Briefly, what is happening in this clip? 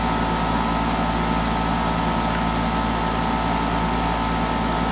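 Bryant 3-ton 13 SEER straight-cool condensing unit running steadily: its Copeland scroll compressor gives a clean, even hum with a few steady tones over the rush of air from the powerful condenser fan.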